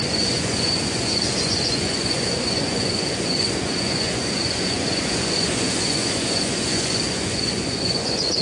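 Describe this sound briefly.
An insect trilling high and steady in rapid even pulses.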